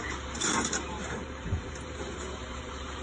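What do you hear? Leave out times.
Towed artillery howitzer firing.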